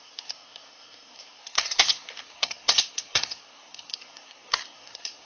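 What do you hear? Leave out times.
Typing on a computer keyboard: runs of sharp, loud key clicks in quick bursts, broken by short pauses.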